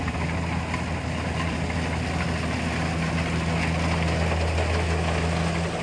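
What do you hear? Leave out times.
Kubota rice combine harvester's diesel engine running steadily at working speed while harvesting, a low, even hum with machinery noise over it.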